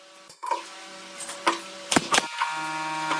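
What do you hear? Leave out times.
Pneumatic nail gun firing again and again into wooden slats, sharp single shots at irregular intervals, sometimes several in quick succession.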